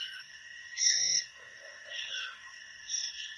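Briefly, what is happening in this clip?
Month-old kittens mewing, short high-pitched cries over and over.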